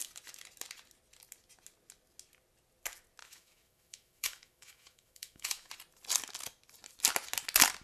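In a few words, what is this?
foil wrapper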